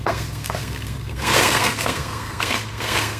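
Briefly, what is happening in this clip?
Footsteps and rustling handling noise as a person comes up to the camera and settles into a wicker chair.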